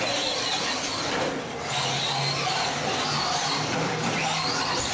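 Several radio-controlled 2WD Slash short-course trucks racing on dirt, their motors whining and changing pitch as they speed up and slow down.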